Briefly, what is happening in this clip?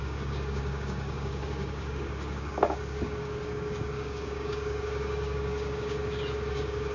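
Fishing boat's engine running steadily.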